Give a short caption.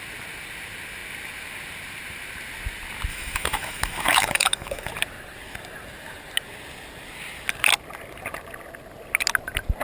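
Running stream water heard through a camera sealed in a plastic bag as it is dunked and handled in the water.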